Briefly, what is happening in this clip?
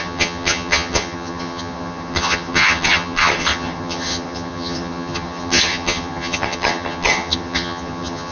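Metal spoons clicking and scraping against ceramic plates, with chewing.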